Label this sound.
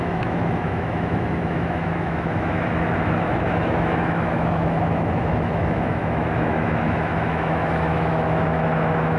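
engine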